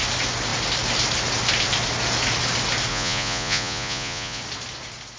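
Steady rain pattering on hard surfaces, thinning out and dipping in level near the end.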